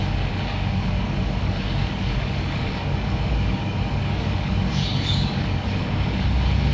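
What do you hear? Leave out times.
Steady mechanical hum with a low drone and a few fainter steady tones above it, broken by four brief, faint high chirps spread through.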